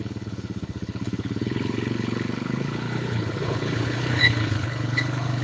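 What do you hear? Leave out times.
Yamaha Moto-4 250 ATV engine running close up while it tows a loaded log trailer.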